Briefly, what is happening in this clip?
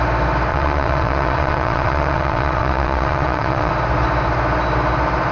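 Ursus C-385 tractor's four-cylinder diesel engine running steadily as the tractor drives, heard from inside the cab.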